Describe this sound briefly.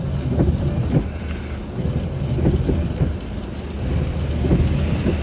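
Steady low rumble of a car's engine and tyres while driving, heard inside the car's cabin.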